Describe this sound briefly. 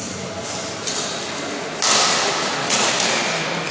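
Badminton rally.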